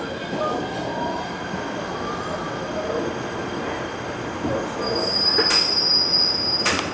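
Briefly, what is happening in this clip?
PATH PA5 subway car running, heard from inside: a steady rumble of wheels on rail.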